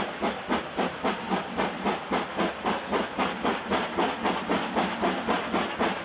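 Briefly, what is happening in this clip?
GWR 0-6-0 pannier tank locomotive 1501 hauling a goods train under steam.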